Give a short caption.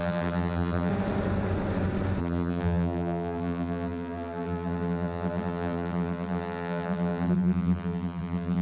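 XK Detect X380 quadcopter's motors and propellers humming loudly, heard from its onboard camera. The pitch slides down and up as the motors change speed.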